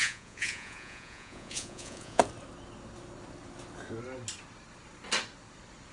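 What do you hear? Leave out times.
Pepper grinder being twisted.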